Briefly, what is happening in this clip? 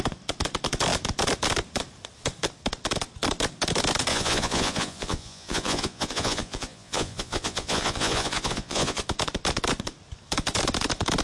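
Fireworks display: a dense, rapid barrage of aerial shell bursts and crackling, the bangs following one another almost without pause, with a couple of brief lulls.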